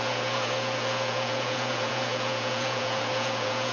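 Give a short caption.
1968 Kenmore top-loading washer running with a steady motor hum and whir, and a faint regular ticking over it.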